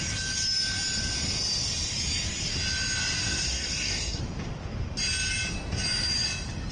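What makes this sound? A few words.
train wheels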